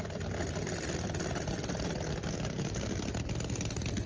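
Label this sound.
race car engine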